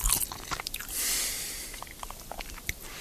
Recorded with Zoom H6 portable Recorder and native Shotgun Mic.